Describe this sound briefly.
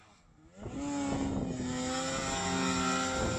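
Arctic Cat Alpha One snowmobile's two-stroke engine revving high as the sled carves close past.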